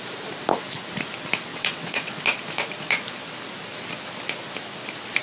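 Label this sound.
clicks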